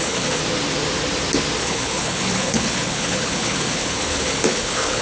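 Four short, sharp clicks spread over about four seconds from a computer pointing device picking items from an on-screen menu, over a low steady room hum.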